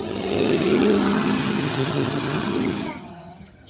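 A motor runs steadily with a loud rushing noise over it. The rushing builds during the first second, holds for about two more, then fades away.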